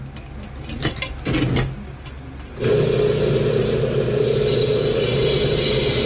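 A few light metal clicks from tools on an aluminium pressure-cooker lid, then about three seconds in a loud, steady machine noise starts abruptly and keeps running, with a hiss added a little later.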